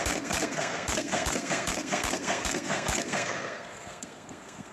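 AR-style rifle fired in a quick string of about nine shots, roughly 0.4 s apart, with the echo trailing away over a second or so after the last shot.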